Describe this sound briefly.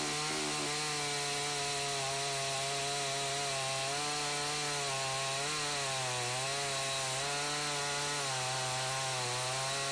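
G388 two-stroke chainsaw running hard and cutting through a log, its engine held at high revs under load.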